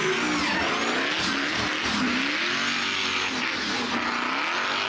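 Performance car's engine revving hard under acceleration, its pitch climbing and dropping back several times with gear changes.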